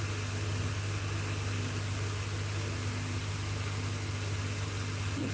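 Room tone: a steady low hum with a faint hiss, and no clear event.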